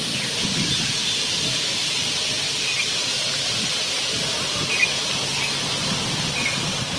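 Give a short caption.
Distant GEU-20 (GE U20C) diesel-electric locomotive running as it approaches, a low steady hum under open-air noise, with short bird chirps scattered throughout.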